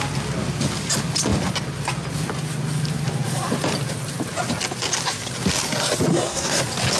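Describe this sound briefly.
Styrofoam seafood boxes being handled, set down and taped shut, with a string of sharp knocks, squeaks and crackles.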